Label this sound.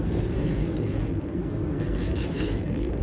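fishing reel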